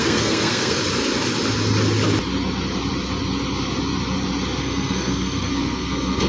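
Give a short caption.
New Holland combine harvester running in a rice field: a steady engine and threshing drone.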